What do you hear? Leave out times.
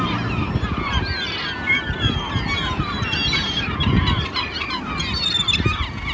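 A flock of gulls calling, many short cries overlapping.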